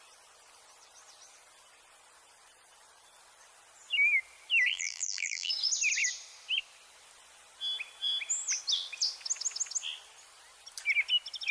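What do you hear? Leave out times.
Birdsong.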